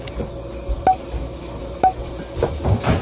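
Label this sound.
glass pitcher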